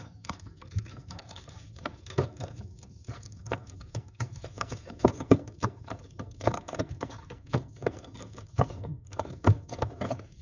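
Irregular small clicks and taps of fingers and a small plastic object picking at wet ice on a refrigerator's freezer floor. The ice has built up because the defrost heater has failed, according to the technician.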